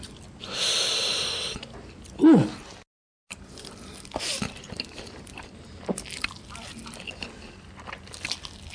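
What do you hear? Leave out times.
Close-up eating sounds from a mouthful of saucy, cheesy instant ramen noodles eaten with chopsticks: wet chewing and lip-smacking clicks throughout, broken by several noodle slurps.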